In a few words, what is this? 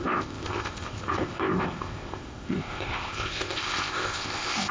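frying pan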